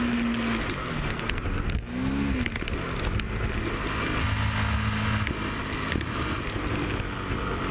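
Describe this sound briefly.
Motorcycle engine running at a steady cruise with rushing wind noise.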